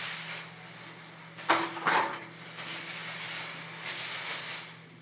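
Disposable plastic gloves rustling and crinkling as gloved hands work hair dye through wet hair, with two sharper crackles about two seconds in.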